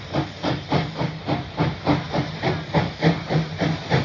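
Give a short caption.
Steam locomotive No. 2023 working a train.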